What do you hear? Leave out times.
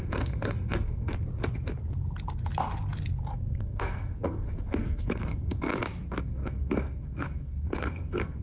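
Close-miked chewing of a bitten-off chunk of white chalk.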